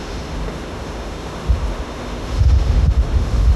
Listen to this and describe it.
Soundscapes > Nature
This was recorded in Cornwall on an iPhone 14, Birds, wind and forest atmosphere.